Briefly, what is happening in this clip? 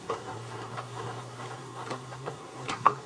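LG F1222TD inverter direct-drive washing machine tumbling wet laundry in the drum during the rinse: irregular splashing, flopping and clicking.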